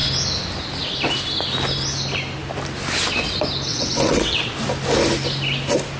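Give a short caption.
Camping hammock fabric and suspension rustling and rubbing as a person sits in and settles into the hammock.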